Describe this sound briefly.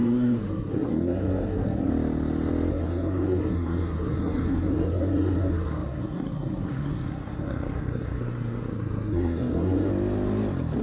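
KTM 350 EXC-F's single-cylinder four-stroke engine under way, its revs rising and falling over and over as the rider works the throttle.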